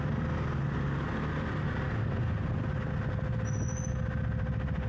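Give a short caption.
Husqvarna Svartpilen 401's single-cylinder engine running continuously under way, its revs rising and falling now and then with the throttle.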